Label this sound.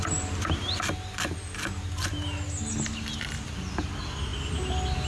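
knife chopping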